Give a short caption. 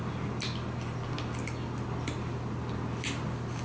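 Close-miked eating of soft red velvet ice cream cake: quiet wet mouth clicks and smacks while chewing, three of them sharper than the rest, over a steady low hum.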